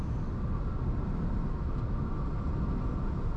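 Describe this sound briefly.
Car driving along: steady low engine and road rumble.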